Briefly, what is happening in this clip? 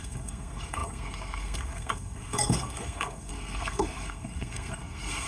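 Metal fork clinking and scraping against a plate while eating, with about half a dozen sharp clinks spread through.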